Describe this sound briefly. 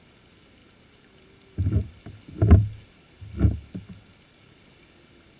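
Four dull, low thumps heard on an underwater camera.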